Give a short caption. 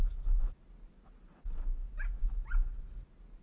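Hunting dogs barking in short high yelps, two pairs of calls, over a low rumble of handling noise on the microphone.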